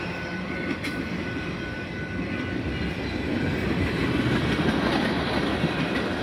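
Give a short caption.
Freight train cars rolling steadily past at a grade crossing: a continuous rumble of wheels on rail, with the clickety-clack of wheels over rail joints.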